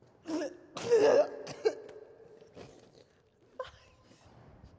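A person coughing: a short cough just under half a second in, then a longer, louder one about a second in.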